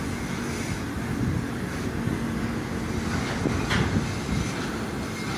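Double-stack container train's well cars rolling past, a steady low rumble of wheels on rail with a few sharp clanks, the loudest about three and a half seconds in and another near the end.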